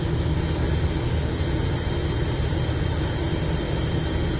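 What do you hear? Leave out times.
Steady droning machinery noise around a parked airliner, a low hum with faint high whining tones.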